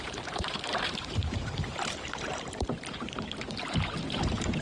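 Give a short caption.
Kayak paddling through brash sea ice: the paddle blades splash and drip, and scattered sharp clicks and knocks of ice come through.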